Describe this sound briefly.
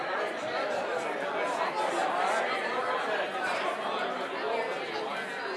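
Many people talking at once in a large hall, a steady chatter of overlapping conversations with no single voice standing out.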